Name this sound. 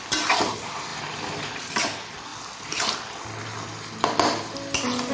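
stirring pan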